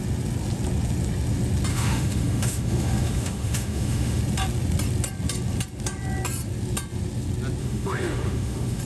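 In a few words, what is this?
griddle spatula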